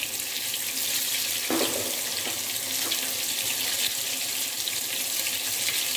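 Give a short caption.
Hot oil sizzling steadily around maida-coated chicken drumsticks deep-frying in a steel pan, just after the pieces have gone in, with a couple of faint pops.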